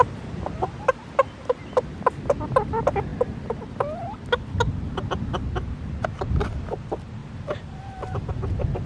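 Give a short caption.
Silkie and Wyandotte hens clucking in quick, short notes while feeding.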